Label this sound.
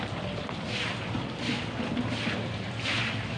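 broom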